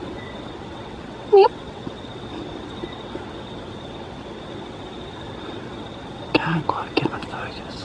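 A single short call that drops in pitch, about one and a half seconds in. Near the end come a few seconds of soft whispering and clicks, over a faint steady high tone.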